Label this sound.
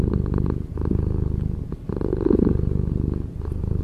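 cat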